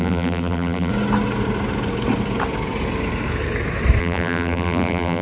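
Steady low outdoor background rumble, with one soft thump about four seconds in.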